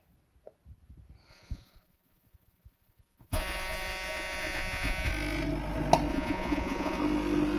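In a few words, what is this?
coffee machine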